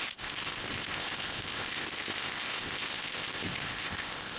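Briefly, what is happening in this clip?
Rain falling on an umbrella held overhead.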